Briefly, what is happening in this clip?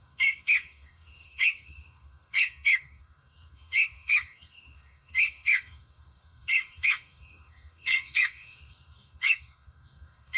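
Young sooty-headed bulbul (trucukan) calling.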